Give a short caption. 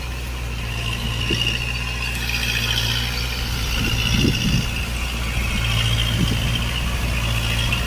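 Kubota MU4501 tractor's four-cylinder diesel engine running steadily as it drives a rotavator through a flooded, muddy field.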